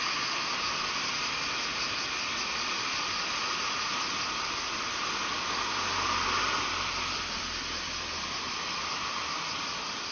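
Steady chorus of summer insects, a dense hiss with a fast pulsing in its highest part. A low rumble swells about five and a half seconds in and fades.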